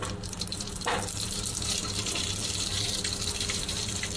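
Cumin and mustard seeds sizzling and crackling in hot oil in an aluminium pot, with many small pops as the mustard seeds splutter: a tempering (tadka) at the moment the seeds hit the oil. A steel ladle knocks against the pot once, sharply, about half a second in, and the sizzle grows louder after it.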